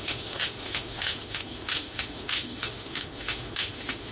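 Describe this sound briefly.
Plastic Cold Steel FGX balisong trainer being flipped.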